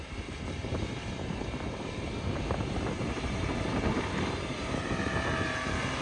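Toyota Land Cruiser Prado's 4.0-litre V6 petrol engine running under load as the SUV drives through snow, growing gradually louder as it comes closer.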